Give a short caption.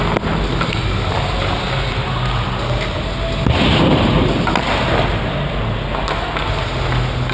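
Ice hockey play heard from a goalie's helmet: several sharp clacks of sticks and puck.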